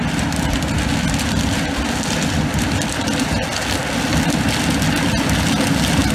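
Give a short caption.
New Holland TC5070 combine harvester running while harvesting sunflowers: a steady engine and threshing drone that grows gradually louder as the machine comes close and passes by.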